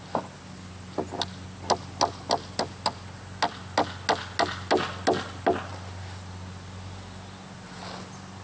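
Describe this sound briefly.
Hammer striking weathered split-rail fence wood to knock out old nails.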